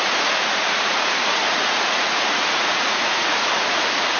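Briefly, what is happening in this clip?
Fast mountain stream rushing over rapids.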